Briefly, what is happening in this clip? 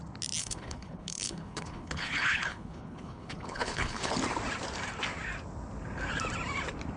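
Fishing reel mechanism whirring and clicking in short irregular bursts, over a steady low hum.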